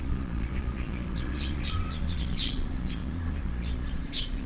硫磺谷停車場, Beitou District, Taipei city - bird